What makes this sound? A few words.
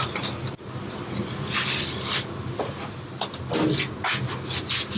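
tray handling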